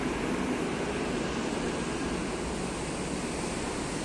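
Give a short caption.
Madrid Metro series 2000B train pulling out of the platform and running into the tunnel: a steady rumble of wheels and running gear that slowly fades.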